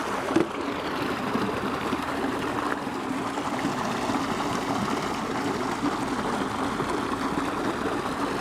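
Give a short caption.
Small forest creek rushing and splashing over rocks in a steady wash of running water.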